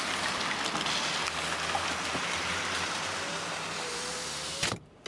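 Nissan Note's 1.6-litre four-cylinder petrol engine idling, heard from inside the cabin, as a steady low hum under a dense hiss. About four and a half seconds in there is a sharp click, and the sound drops much quieter.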